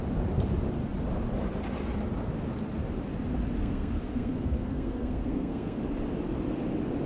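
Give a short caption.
Storm ambience: steady heavy rain with deep rolling thunder, wind and sea waves, swelling and easing.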